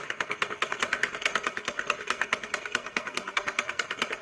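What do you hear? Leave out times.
Handheld stick blender running in a pitcher of raw soap batter (oils and lye solution), blending it to trace.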